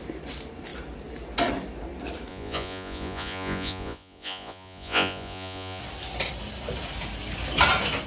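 Restaurant tableware clattering: dishes and cutlery clink and knock at irregular moments over a steady room background. There is a brief lull about four seconds in, and the loudest clatter comes near the end.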